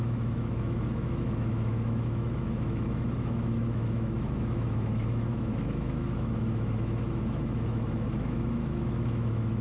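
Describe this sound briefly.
Cub Cadet XT1 ST54 riding lawn mower running steadily while mowing tall grass and weeds, the engine's hum and the cutting deck's noise holding level throughout.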